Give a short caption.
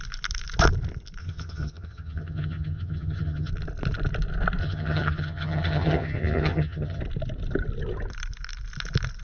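Underwater sound picked up through a diving camera: steady rushing and gurgling water noise with scattered sharp clicks and knocks.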